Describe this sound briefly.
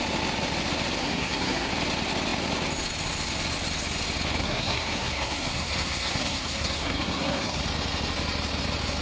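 Band sawmill running steadily, its blade sawing through a teak log, with a constant low engine hum under the cutting noise.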